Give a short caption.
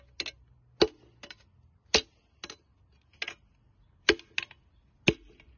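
Multifunction camping axe blade chopping into a wooden log again and again in a strength test of the edge.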